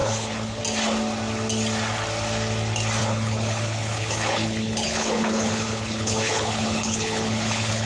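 A metal spatula scrapes and knocks against a metal kadai, about once a second, as fried pointed gourd and potato pieces are stirred through spice paste, sautéed in oil. The oil sizzles steadily underneath.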